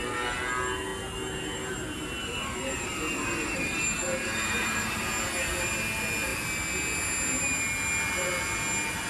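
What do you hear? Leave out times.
Electric motor and propeller of a HobbyKing Galaxy 3D foam RC plane whining in flight, the pitch rising and falling with throttle and as the plane sweeps past.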